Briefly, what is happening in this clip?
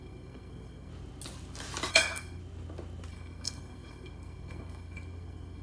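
Scattered clinks and taps of a metal table knife against a ceramic bowl and plate as a scone is spread and cut.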